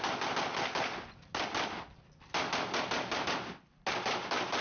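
Handgun fired rapidly in four quick strings of about two to seven shots each, some five to six shots a second, with short pauses between strings: a competitor shooting a practical-shooting stage against the clock.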